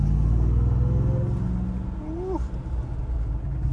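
Ram TRX's supercharged 6.2-litre V8 heard from inside the cabin as a deep drone under hard acceleration, easing off and dropping in level a little past halfway as the truck is braked hard.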